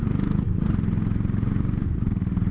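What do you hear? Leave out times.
Royal Enfield Classic 500 single-cylinder engine running steadily while the motorcycle cruises at road speed, with a low, even beat. The bike is freshly serviced: oil changed, exhaust gasket replaced, and a broken rectifier plate that had caused heavy vibration renewed, and it now runs smooth.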